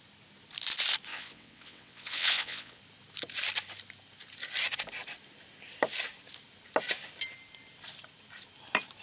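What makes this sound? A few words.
knife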